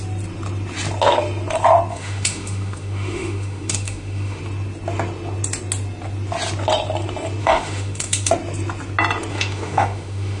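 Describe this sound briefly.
Scattered light clicks and taps of chopped walnut pieces being dropped by hand onto a pancake on a plate, with small handling knocks, over a low steady hum.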